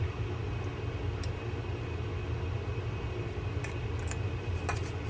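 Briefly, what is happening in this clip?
Clicks and knocks of a knife and a fishing-reel spool being handled while tangled braided line is worked out of the spool.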